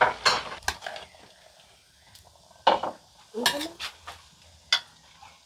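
A spatula stirring and scraping chow mein noodles in a cast-iron pot, in irregular strokes that come in a cluster, pause briefly after about a second, then return roughly once a second, over faint frying.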